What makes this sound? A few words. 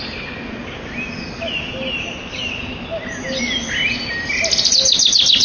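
bird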